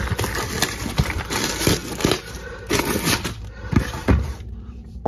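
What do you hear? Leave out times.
Cardboard product box being opened and handled on a countertop: rustling and scraping of the cardboard with several sharp knocks.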